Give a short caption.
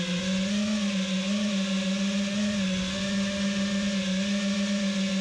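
FPV quadcopter's electric motors and propellers buzzing, heard from the camera on board: a steady buzz whose pitch rises and falls slightly as the drone flies.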